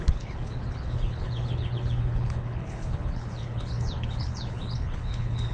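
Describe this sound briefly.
Small birds chirping.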